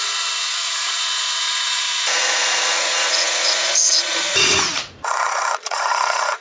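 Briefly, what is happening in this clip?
Power drill running and boring into wood in long stretches.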